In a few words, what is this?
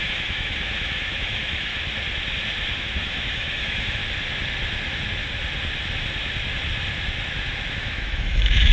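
wind noise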